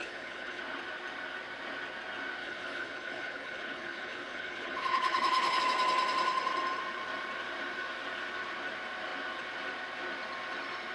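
Victor lathe switching on and running, turning a drill-rod workpiece. About four and a half seconds in it grows louder for a couple of seconds with a steady ringing tone as the tool bit cuts the steel, and again near the end.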